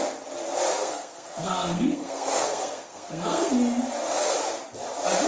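A voice making four rising 'vroom' car-engine noises for a toy push car, about one every second and a half, over a steady noisy rumble.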